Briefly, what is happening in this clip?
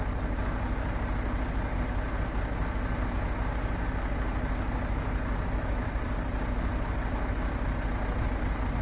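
Heavy diesel engine idling steadily, a constant low rumble with no revving.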